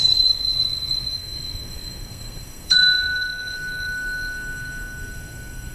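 Crotales struck softly twice, about three seconds apart: first a high, bell-like B that rings and fades, then a second strike that sounds the B again together with a lower pitch that keeps ringing.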